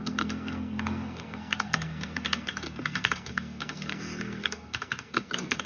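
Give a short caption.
Typing on a computer keyboard.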